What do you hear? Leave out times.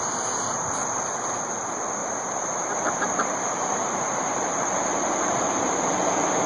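Backyard chickens clucking softly as they peck at scattered corn, over a steady high drone of insects.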